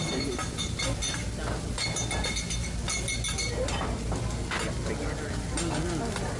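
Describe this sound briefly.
Food sizzling on a hibachi chef's flat-top griddle, with metal spatulas scraping and clicking against the steel throughout.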